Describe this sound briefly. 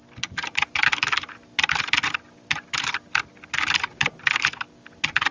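Typing on a computer keyboard.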